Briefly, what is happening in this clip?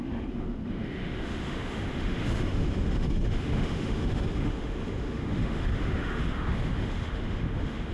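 Airflow buffeting the microphone of an action camera on a selfie stick during a tandem paraglider flight.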